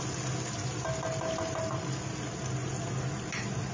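Chilies, garlic, ginger and onion sizzling steadily in hot oil in a wok. A quick run of about six clicks comes about half a second in, and one sharper click a little past the middle.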